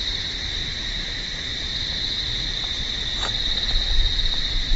牡丹鄉199縣道1.5K, Mudan Township - sound of cicadas
Beside the road, The sound of cicadas, Small highway in the mountains, Traffic sound